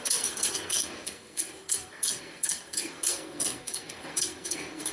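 Bangles clinking faintly in an even run of light clicks, about three a second, as the hands rub and roll soft chenna into balls between the palms.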